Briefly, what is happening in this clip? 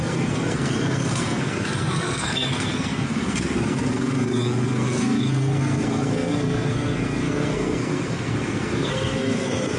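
Street traffic.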